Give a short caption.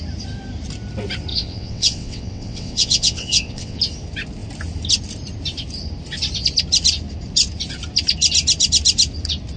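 Caged kolibri ninja (a sunbird) singing.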